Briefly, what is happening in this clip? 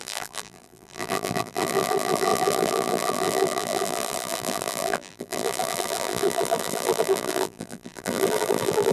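Hand saw crosscutting a wooden strip in runs of back-and-forth strokes, stronger in the later runs.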